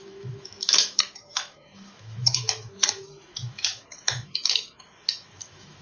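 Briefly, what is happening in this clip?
Hands working a laptop's LCD panel loose at its top edge: irregular sharp clicks and crackles of plastic and tape, with soft low bumps between them.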